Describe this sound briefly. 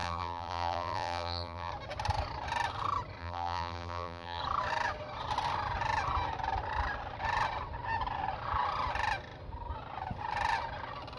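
A large flock of sandhill cranes calling, many rolling calls overlapping into a continuous chorus with no break.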